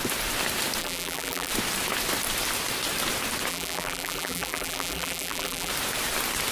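Light rain: scattered drops ticking at irregular intervals over a faint hiss.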